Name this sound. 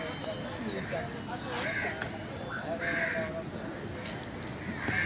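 crow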